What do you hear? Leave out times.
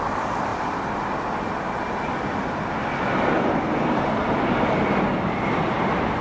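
Airbus A321-231's two IAE V2500 turbofan engines at takeoff thrust as the jet lifts off and climbs away: a loud, continuous roar.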